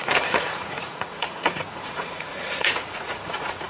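A few sharp clicks and light knocks from hands working the plastic lid of a maple sap collection bucket, the sharpest about three seconds in.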